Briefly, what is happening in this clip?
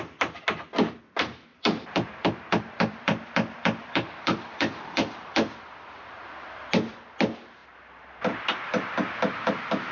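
A hammer driving nails into wooden boards.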